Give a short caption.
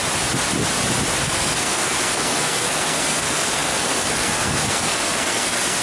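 Steady rushing hiss of wind and moving floodwater.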